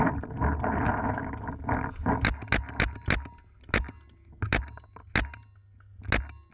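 Paintball markers firing: about ten sharp pops at uneven spacing, starting about two seconds in, after a stretch of rushing noise on the microphone.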